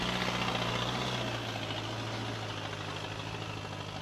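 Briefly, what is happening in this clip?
Loaded Isuzu ELF dump truck's four-cylinder diesel engine running as the truck drives slowly past close by, its note shifting a little in pitch.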